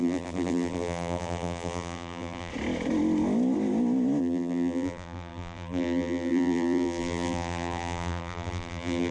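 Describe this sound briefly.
Enduro dirt bike engine running under load and revving up and down as it is ridden hard.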